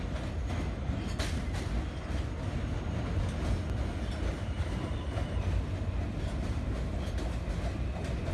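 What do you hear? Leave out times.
New York City Subway R160 and R179 trains running through an elevated station: a steady, loud rumble of steel wheels on the rails with clickety-clack over the joints and some faint wheel squeal.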